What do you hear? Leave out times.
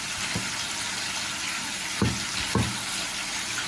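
A cleaver slicing garlic cloves on an end-grain wooden chopping board, heard as four separate knocks of the blade on the wood. Under them is the steady sizzle of chicken frying in oil.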